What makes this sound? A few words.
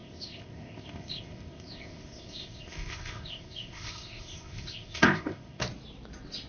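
bird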